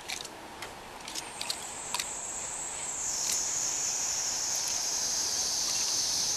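A high, thin insect buzz sets in about one and a half seconds in, grows louder, drifts slowly lower in pitch and cuts off suddenly near the end. A few faint ticks come before it.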